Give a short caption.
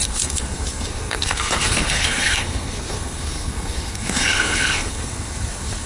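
Spinning reel wound in short bursts with pauses between, a stepped jig retrieve, with a few sharp clicks in between; faint.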